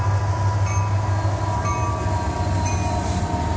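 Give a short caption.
Freight train approaching and passing, led by Union Pacific diesel locomotives.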